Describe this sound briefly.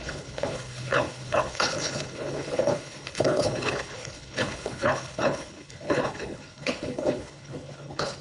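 Metal spoon stirring green grams (mung beans) in a steel saucepan.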